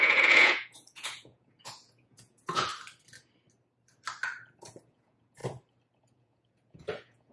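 Close-miked eating sounds from chewing boneless chicken wings: a loud burst of noise lasting over a second at the start, then short scattered wet smacks and crunches every second or so.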